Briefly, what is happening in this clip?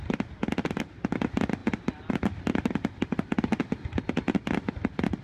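Aerial fireworks display.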